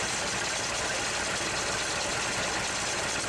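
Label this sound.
diesel engine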